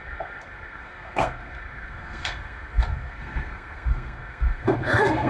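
Chopsticks and a frying pan knocking lightly against a plate while scrambled egg is scraped out onto noodles: a few sharp clicks, the loudest about one and a half seconds in. A child's voice sounds briefly near the end.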